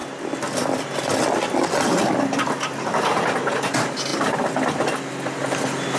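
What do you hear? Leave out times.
A pallet jack moving a loaded pallet across a box truck's diamond-plate steel floor during unloading: repeated clanks and rattles of metal on metal over a steady mechanical hum.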